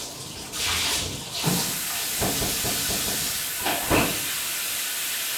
Soundscapes > Indoors
You can hear someone running a bath, that is, filling a bathtub with water. Microphones were placed in the hallway outside the bathroom to capture more ambient sound, and only one microphone was placed directly in the bathroom. This is the Single Track from the Mic that was outside the Bathroom in the floor, to generate more "Room-Tone". However there are the other single tracks and a Mixed-Version although available.